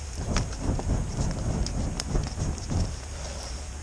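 Footsteps crunching in snow, a handful of irregular steps over about three seconds, with a couple of sharper snaps.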